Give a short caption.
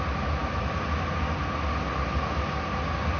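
JR Freight EH500 electric locomotive standing still, its onboard electrical equipment giving a steady hum and whine.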